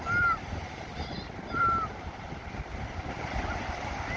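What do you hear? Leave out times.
Ocean surf breaking steadily, with wind buffeting the microphone.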